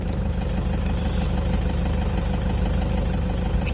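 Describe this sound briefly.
Vehicle engine idling with a steady low hum.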